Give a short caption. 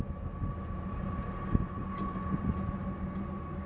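Loaded grain freight train rumbling steadily as it moves away, with a thin steady high tone throughout.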